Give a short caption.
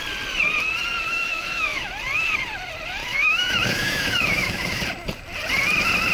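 An electric radio-controlled vehicle's motor and drivetrain whining in snow.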